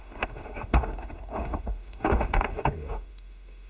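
Knife cutting and scraping through tough possum hide and flesh on a board during skinning: irregular scrapes, clicks and knocks, busiest a little past the middle.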